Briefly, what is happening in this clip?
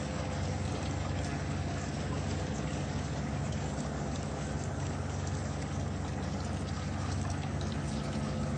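Garden fountain running: water spilling and trickling down a stack of metal discs into a rock basin, a steady splashing with a low hum underneath.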